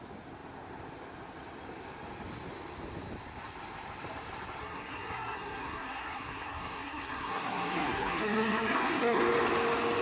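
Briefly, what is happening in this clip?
2019 Autocar ACX rear-loader garbage truck driving up and past, its engine running and tyres on the road growing louder as it nears.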